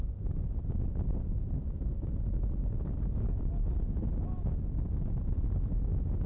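Acura NSX at speed on a racetrack, heard from inside the cabin: a loud, steady low rumble of wind buffeting the microphone over road and engine noise.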